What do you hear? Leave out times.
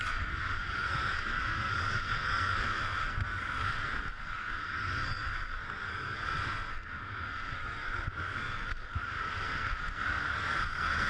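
Skis carving through powder snow and the wind of the descent buffeting an action camera's microphone, making a loud, steady rush with a low rumble.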